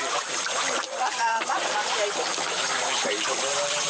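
A shoal of fish splashing and churning at the surface of murky water, a continuous patter of small splashes.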